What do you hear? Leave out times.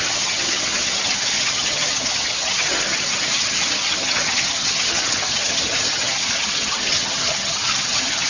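Water falling and splashing at a largely frozen waterfall, a steady hiss.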